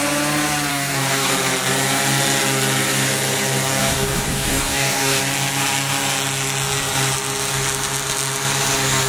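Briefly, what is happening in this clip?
Multirotor agricultural spraying drone flying low, its propellers giving a loud, steady hum.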